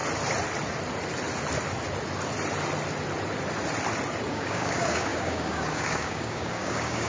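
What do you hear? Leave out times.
Steady rushing wash of floodwater running down a flooded street, with faint voices in the background.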